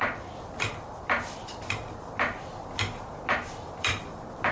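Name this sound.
floor jack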